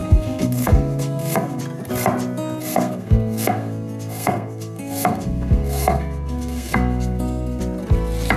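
Knife chopping food on a cutting board in a steady rhythm, about one cut every three-quarters of a second.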